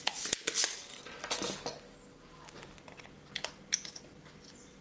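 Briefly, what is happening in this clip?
Small metal hand tools clicking and clattering against a circuit board.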